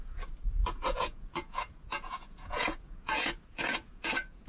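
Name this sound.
cookware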